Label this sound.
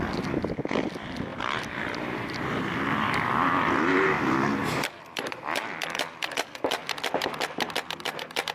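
paintball marker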